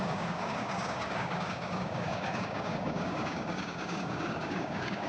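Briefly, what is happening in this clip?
Steam-hauled passenger train approaching and passing close by.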